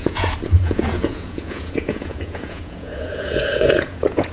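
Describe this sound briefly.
A person biting and chewing a crisp wafer, with a fine crackling crunch throughout.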